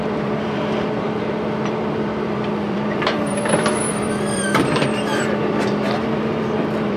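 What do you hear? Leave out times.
Caterpillar 420F backhoe loader's diesel engine running under load while it scoops rocks and dirt, with knocks of rock throughout.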